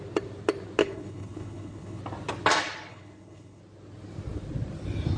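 Hand-tool work on an engine block: a few light metal taps, about three a second, then a metal tool clattering down with a short ringing decay. A low handling rumble comes near the end.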